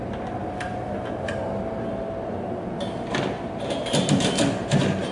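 Tool-handling noises: a couple of light clicks early on, then a busy run of clicks and low knocks over the last two seconds or so as a steel square and a framing profile are moved and set down.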